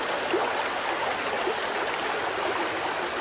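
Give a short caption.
Forest stream flowing over rocks in small cascades: a steady, even rush of water.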